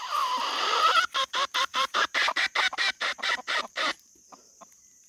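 Junglefowl rooster calling loudly: a rising squawk of about a second, then a fast run of about a dozen clucks, some four a second, that stops abruptly after about four seconds.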